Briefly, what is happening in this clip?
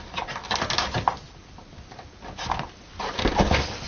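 Hands handling and working on a stitched vegetable-tanned leather bag: irregular rubbing, scuffing and small clicks of leather and fingers.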